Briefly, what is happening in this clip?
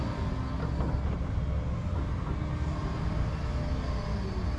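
Diesel engines and hydraulics of tracked excavators digging topsoil: a steady engine drone that rises and falls a little as they work.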